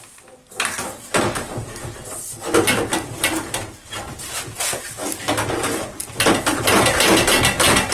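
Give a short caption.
PEX plastic tubing being pushed and worked through the porcelain trap of a toilet to dislodge jammed toys, with continual scraping and clattering knocks.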